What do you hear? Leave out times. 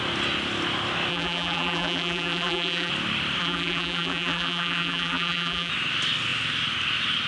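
Steady, high-pitched chorus of small calling animals in the surrounding vegetation, unbroken throughout, with a low steady rumble underneath.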